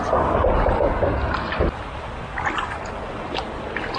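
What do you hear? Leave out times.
Double-bladed kayak paddle strokes dipping and splashing in calm river water, with drips between strokes.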